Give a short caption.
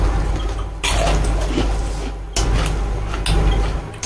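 Close-up chewing of food by people eating rice and smoked pork with their hands.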